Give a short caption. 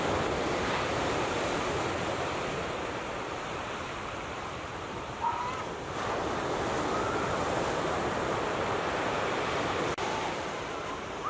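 Ocean water washing against a rocky shore, swelling and easing in slow surges, with a few brief faint calls over it.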